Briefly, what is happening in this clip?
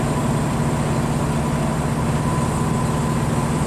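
Heavy diesel engine running steadily at a constant speed.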